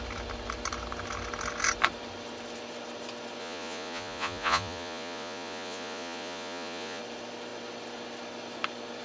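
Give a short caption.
Small metal parts of a wooden-bodied transitional hand plane clicking and rattling as they are handled and fitted on a workbench.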